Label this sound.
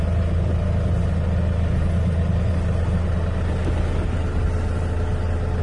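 truck engine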